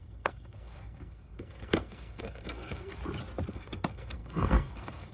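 Cardboard pet carry box being handled and opened by hand: a low crinkling rustle with a few sharp clicks and a louder bump of handling near the end.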